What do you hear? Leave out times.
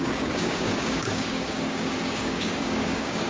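Steady hissing room noise with a low hum. A few faint clicks and crunches come through it from fried catfish being picked off a stainless steel plate by hand and chewed.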